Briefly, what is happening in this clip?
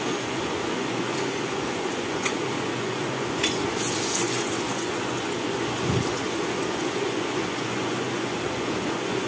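Mango malpua deep-frying in a wok of hot oil, a steady sizzle, with a few sharp clinks of a perforated metal skimmer against the pan.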